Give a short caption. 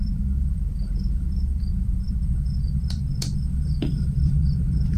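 A cricket chirping in short, evenly spaced high pulses over a steady low room hum.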